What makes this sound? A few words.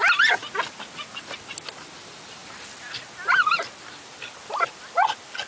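dog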